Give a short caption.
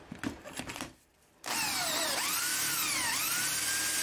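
Corded electric drill spinning up and boring through the plastic packed in a sledgehammer head's handle eye.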